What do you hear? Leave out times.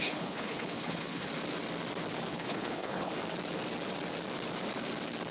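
Small propeller plane's engine droning steadily in flight, heard loud from inside the cabin over a rush of wind noise.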